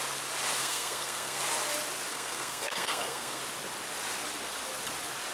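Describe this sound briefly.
Water rushing and splashing along a sailing boat's hull, with wind buffeting the microphone.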